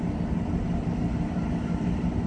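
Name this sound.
boat engine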